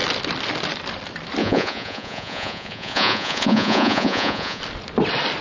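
Crinkling and rustling with a few soft knocks, as found objects are unwrapped and handled.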